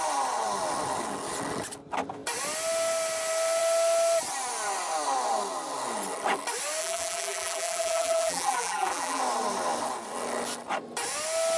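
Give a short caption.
Angle grinder with a flap disc and a cordless drill running together, grinding a steel bowfishing arrow point spun in the drill chuck against the disc to resharpen it. A steady motor whine with a harsh grinding hiss.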